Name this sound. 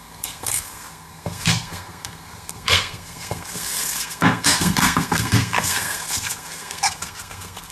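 phone handling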